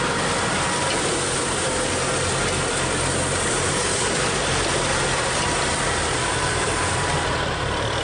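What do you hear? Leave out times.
Kubota M6040 tractor's diesel engine running steadily under load as it pulls a disc plough through the soil.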